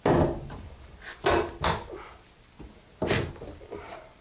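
Hammer striking a thick wooden block nailed into the wall framing, knocking it loose: four hard blows, the first the loudest, each ringing briefly.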